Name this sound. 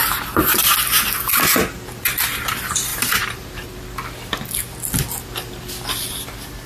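chewing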